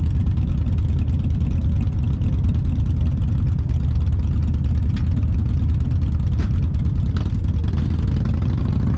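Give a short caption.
Harley-Davidson V-twin motorcycle engine running steadily with a deep, even exhaust note.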